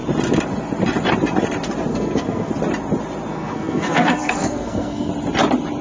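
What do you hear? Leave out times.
JCB 3DX backhoe loader's diesel engine running steadily under load as it works its hydraulic arm, with several sharp thuds and clatters of soil clods dropping from the bucket into a steel tractor trolley.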